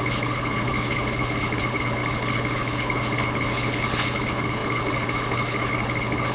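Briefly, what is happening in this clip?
A steady low electrical hum with fainter higher tones over it, unchanging throughout: room tone, with no other events.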